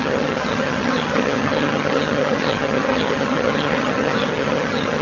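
Honey bees buzzing steadily over an opened hive, a dense, even hum. Faint high chirps repeat about twice a second in the background.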